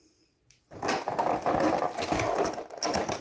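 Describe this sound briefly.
Clear plastic display case and its packaging being handled and opened by hand.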